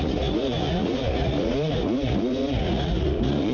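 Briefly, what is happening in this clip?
Dirt bike engine on the move, revving up and down continuously as the throttle is opened and closed through the turns, heard loud and close from a helmet-mounted camera.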